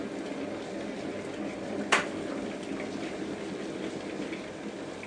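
Kettle heating water, a steady rushing hiss with faint ticks, broken by one sharp click about two seconds in.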